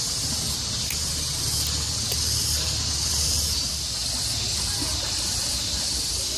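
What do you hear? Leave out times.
Steady high-pitched insect chorus, with two sharp clicks of pruning shears snipping orchid roots.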